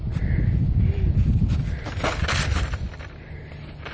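Wind buffeting the microphone in a low, uneven rumble, with a couple of soft knocks about two and a half seconds in.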